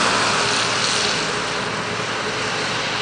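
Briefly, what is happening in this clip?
Road traffic on wet asphalt.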